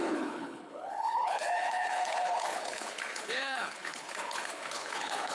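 A last shouted call from the kapa haka group falling away as the piece ends, then the audience clapping with long whoops and cheers, one whoop rising and falling about three and a half seconds in.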